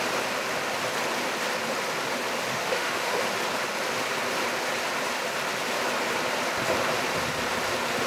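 Steady rush of river water pouring over a small rapid into a rock pool, with a deeper rumble joining near the end.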